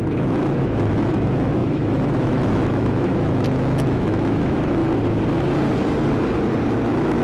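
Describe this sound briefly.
Dirt-track race car engine running hard under racing load, heard onboard and very loud. Its note rises and falls as the throttle is lifted and reapplied through the turns.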